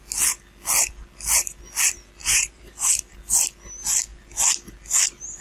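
Regular rasping strokes by hand, about two a second, working down the 3D-printed plastic of a model plane's nose-gear pivot, which turns too stiffly.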